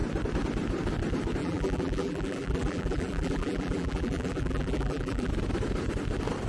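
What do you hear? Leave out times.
A firecracker barrage going off in a dense, continuous crackling roar.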